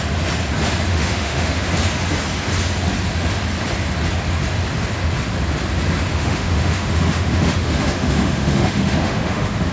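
Freight cars of a CSX manifest train, covered hoppers and tank cars, rolling past close by: a steady low rumble of steel wheels on rail, with faint clicks over the rail joints.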